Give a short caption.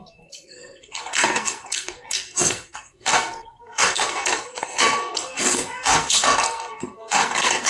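Close-up eating sounds from eating by hand: wet smacking and slurping as fingers are licked clean, and fingers scraping food off a stainless steel plate.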